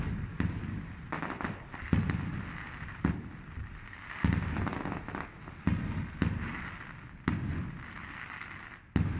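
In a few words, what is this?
fireworks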